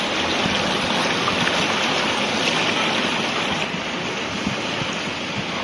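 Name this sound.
floodwater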